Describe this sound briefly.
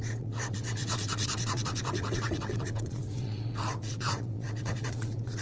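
Mr. Sketch felt-tip marker scratching on paper in many short, quick strokes as small shapes are colored in, over a steady low hum.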